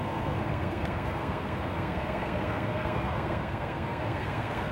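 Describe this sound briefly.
Jet airliner engines running: a steady, loud noise with a faint whine in it. It drops suddenly.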